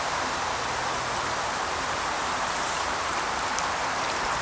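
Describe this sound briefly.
A small stream's water running over stones and snagged branches, a steady rushing. It is broken by four brief, sudden gaps.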